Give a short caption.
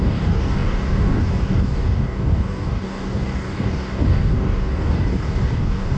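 An engine running steadily at idle, holding an even pitch throughout.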